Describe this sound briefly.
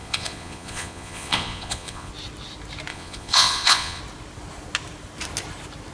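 Scattered clinks and knocks of hand tools and bolts against an aluminium motorcycle footpeg bracket as it is refitted.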